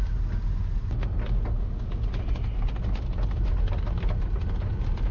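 Car driving on a wet forest road, heard from inside the cabin: a steady low rumble of engine and tyres, with many irregular light ticks from about a second in, from raindrops striking the windshield.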